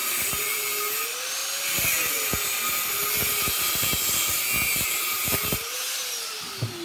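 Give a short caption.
Electric angle grinder cutting into the side of a magnetron held in a vise.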